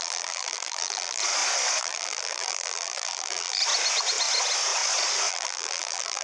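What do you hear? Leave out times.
A small stream cascading over rocks with a steady rush of water, and birds chirping over it.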